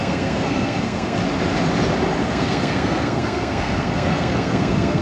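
The four CFM56 turbofan engines of an Airbus A340-300 climbing out at takeoff power: a steady, loud jet noise with a faint high whine running through it.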